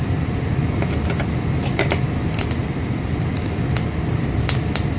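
Screwdriver tip shorting the output terminals of a DPS5015 buck converter: irregular sharp clicks and crackles of sparking as it arcs, over a steady low hum.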